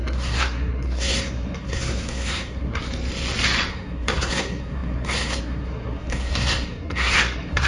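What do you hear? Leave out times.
Metal putty knife spreading and scraping filler over holes in a plaster wall.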